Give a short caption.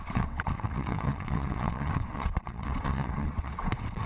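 Water rushing and splashing at the nose of a stand-up paddleboard riding a wave, heard close up, with many small splashes and knocks. Wind buffets the microphone.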